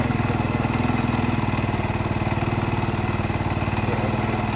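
ATV engine running steadily at low, even speed while riding a dirt trail, with a rapid, even putter.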